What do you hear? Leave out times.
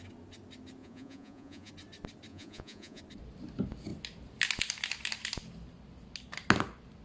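POSCA paint marker tip scratching on paper: a run of fast light ticks.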